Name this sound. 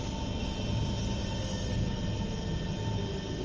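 train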